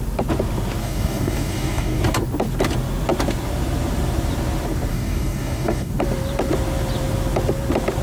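A steady low rumble inside a car's cabin, broken by a series of sharp clicks and knocks from interior fittings being handled. A small electric motor hums steadily for the last three seconds or so.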